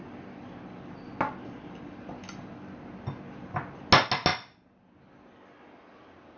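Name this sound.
spoon and bowl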